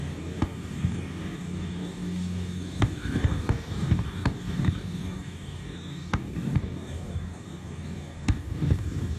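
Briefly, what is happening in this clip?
Distant aerial fireworks shells bursting.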